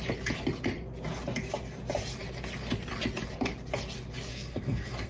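Flour being sifted through a mesh kitchen sieve over a mixing bowl: irregular scraping and rubbing with light taps of the sieve against the bowl.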